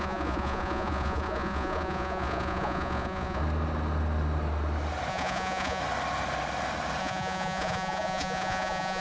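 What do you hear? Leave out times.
Unimog 421's diesel engine running at low speed as the truck crawls over rough off-road ground. It is first heard from inside the cab as a heavy low drone.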